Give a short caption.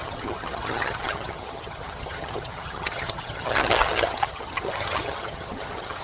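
Paintbrush strokes scraping and dabbing acrylic paint on a canvas board.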